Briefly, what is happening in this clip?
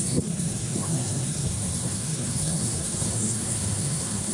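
Steady outdoor rushing noise with a low rumble.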